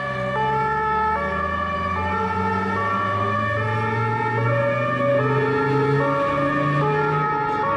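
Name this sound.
siren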